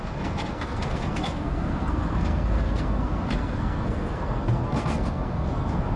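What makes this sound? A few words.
traffic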